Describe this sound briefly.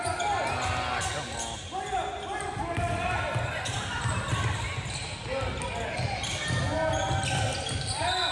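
Basketball bouncing on a hardwood gym floor during play, amid voices calling out, echoing in a large hall.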